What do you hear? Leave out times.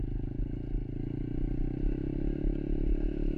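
Pitster Pro 160cc pit bike's single-cylinder four-stroke engine under way.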